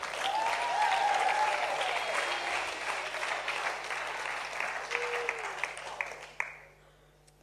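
Audience applauding, starting at once and fading out about six and a half seconds in.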